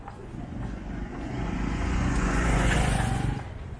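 A motorcycle engine approaching and passing close by. It grows louder to a peak about three seconds in, then falls away quickly as it goes past.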